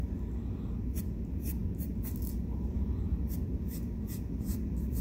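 Graphite pencil scratching on paper in short strokes, sketching a curve: about a dozen brief scratches over a low steady hum.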